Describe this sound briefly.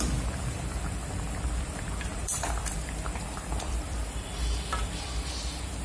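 Chicken curry simmering in a pan on a gas stove, over a steady low hum, with a few sharp clicks of a metal spoon against the pan.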